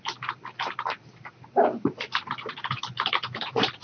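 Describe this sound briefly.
Kittens moving about and playing: a faint, irregular patter of small taps, clicks and scratches.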